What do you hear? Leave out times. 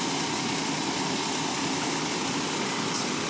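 Diesel engine of a Peterbilt 320 front-loader garbage truck idling steadily.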